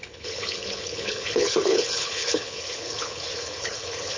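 Chopped onions sizzling in hot oil in a steel pot, a steady hiss that starts about half a second in. A steel ladle knocks against the pot a few times as the onions are stirred.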